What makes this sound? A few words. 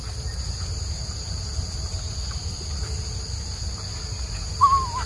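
insects, monkey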